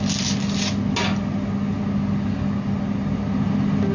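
Steady hum of a kitchen cooker-hood extractor fan. Early on there is a brief rustle, then a single sharp knock about a second in: a knife cutting through an onion onto the chopping board.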